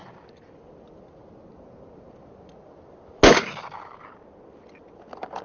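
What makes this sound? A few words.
shotgun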